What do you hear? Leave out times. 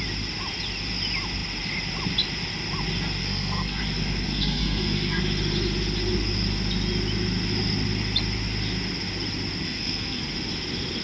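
Wild outdoor ambience.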